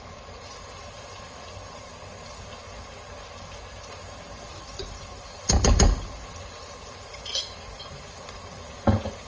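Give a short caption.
Diced onion and ginger garlic paste sizzling steadily in hot oil in a pot.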